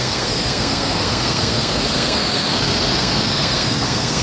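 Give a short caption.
Heavy downpour of rain, a steady even hiss without let-up.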